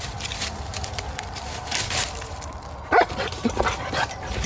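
A dog gives one short, sharp bark about three seconds in, with a few fainter short sounds around it.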